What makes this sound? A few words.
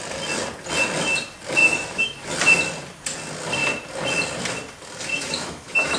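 window blind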